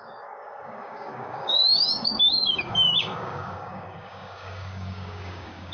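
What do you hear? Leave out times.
Oriental magpie-robin singing loudly in about seven bursts of rapid, high, falling whistled notes with short pauses between them, over a low steady hum.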